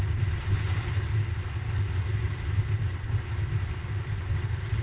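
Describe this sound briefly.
Motorcycle riding along a road at steady speed: a low engine and road rumble.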